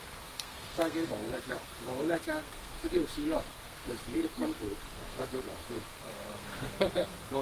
樹梅坪古道, 新北市瑞芳區 - Entrance to the ancient trail
Entrance to the ancient trail
Sonu PCM D100 XY